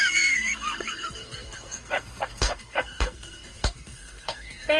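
Hard, uncontrollable laughter: a high, wavering, squealing laugh at first, then short breathless bursts and a few sharp knocks.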